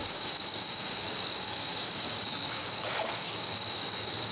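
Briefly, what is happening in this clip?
Insects singing in a steady, high-pitched drone, with short water splashes now and then.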